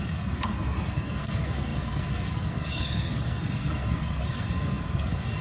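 Steady low outdoor rumble, with two sharp clicks in the first second and a half.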